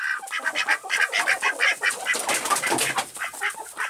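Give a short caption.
Ducks calling at close range in a quick run of short calls.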